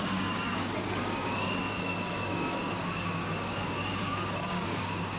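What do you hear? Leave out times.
Radio-controlled model airplane hovering nose-up, its motor and propeller whining steadily, the pitch wavering up and down as the throttle is worked to hold the hover.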